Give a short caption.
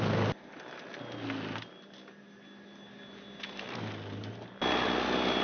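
Greenworks 80V battery-powered snowblower running under load, its electric motor and auger giving a steady whine as it throws deep powder snow.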